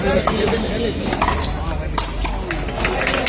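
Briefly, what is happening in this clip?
A frontón ball smacking off the wall and the concrete court in a series of sharp, irregular cracks.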